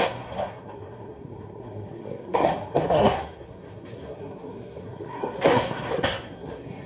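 Dishes and pots clattering at a kitchen sink counter in a few short bursts a few seconds apart, over a steady low hum.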